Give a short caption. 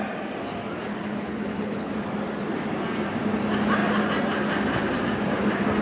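Voices calling out in bursts during a wrestling bout, over a steady low hum.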